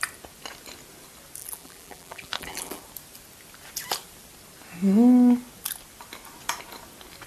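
Close-miked chewing of Napoleon cake, its flaky pastry layers and cream giving soft crunches and wet mouth clicks. About five seconds in comes a short hummed "mmm", the loudest sound.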